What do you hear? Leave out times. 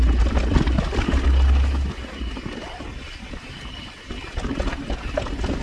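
Mountain bike riding over a dirt and rocky trail: tyres crunching on gravel and leaf litter, the bike rattling over bumps with sharp knocks and clicks.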